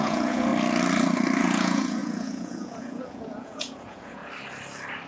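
A road vehicle passing close by: its noise swells to a peak in the first two seconds and fades away. A single sharp click comes a little later, followed by quieter street sound.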